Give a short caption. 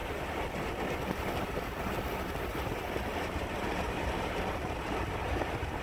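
Steady wind and road noise of a car driving along, heard from inside the car.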